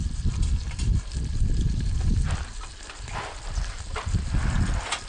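Wind rumbling in gusts on the microphone, with chicken thighs sizzling in olive oil in a cast-iron Dutch oven over a wood-fired rocket stove. The sizzle comes through more clearly in the middle, with a few small crackles.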